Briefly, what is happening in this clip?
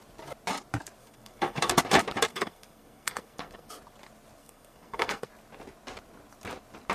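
Blush compacts clicking and clacking against each other and against a clear acrylic drawer as they are set back in one at a time, in a run of sharp, irregular knocks.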